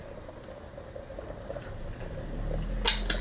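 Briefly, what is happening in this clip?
Cream sauce simmering in a frying pan over a steady fan hum, with a couple of sharp clicks from spice jars being handled.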